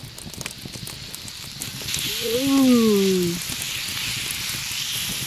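Kangaroo steak sizzling on a hot cast iron grill pan over campfire embers. A steady hiss swells up about one and a half seconds in as the meat goes down on the hot iron. Near the middle there is a short voice sound that falls in pitch.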